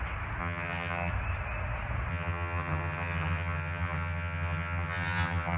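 Steady outdoor background rumble and hiss, with a brief high chirp and a short falling call from a small bird near the end.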